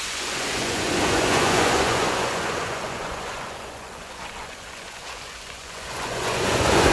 內埤灣, Su'ao Township - Sound of the waves
Sound of the waves, At the beach
Zoom H6 MS+ Rode NT4